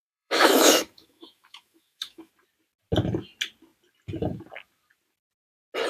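Close-miked eating sounds: mouth noises from chewing mouthfuls of rice and boiled cabbage eaten by hand, coming in four short bursts with silence between.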